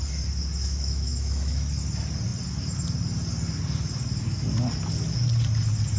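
Crickets chirping in a steady, continuous high trill, over a low rumble and a few faint ticks.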